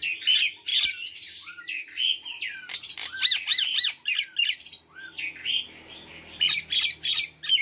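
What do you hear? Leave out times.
Common myna (jalak nias) singing loudly: long trains of rapid, sharp repeated notes broken by brief pauses.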